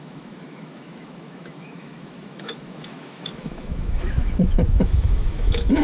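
A few sharp clicks from a caulking gun loaded with a tube of silicone being handled, then a low rumble with several knocks from the camera being picked up and moved.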